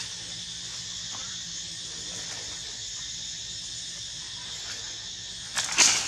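Steady chorus of insects, a high continuous hum. About five and a half seconds in, a short loud rustle of branches and leaves as a young macaque climbs down through them.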